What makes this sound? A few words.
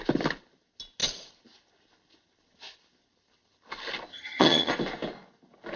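dishes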